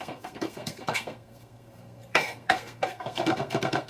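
Chef's knife chopping and mincing garlic cloves on a wooden cutting board. A few scattered taps come first. About halfway through they turn into a fast, steady run of sharp chops.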